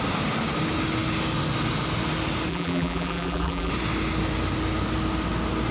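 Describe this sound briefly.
Street sweeper running steadily: an engine and suction-fan drone with a strong high hiss.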